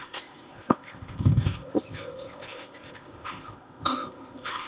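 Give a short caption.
Food-packing handling sounds: plastic bags rustling and short clicks and clinks of a spoon and containers, in scattered bursts.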